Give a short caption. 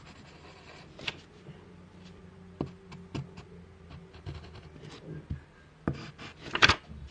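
A drawing tool scratching and stroking on paper in short, irregular strokes.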